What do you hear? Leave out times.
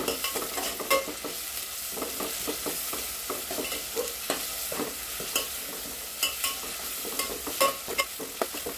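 Sliced onions and green chillies sizzling in hot oil in an aluminium pot, with a metal spoon scraping and clicking against the pot as they are stirred.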